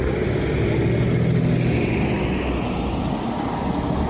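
Nova Bus LFS city bus pulling away and passing, its engine hum swelling to loudest about one and a half seconds in, with a whine rising in pitch as it gathers speed, then easing off as it moves away.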